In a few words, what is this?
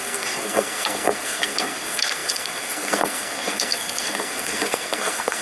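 handling wood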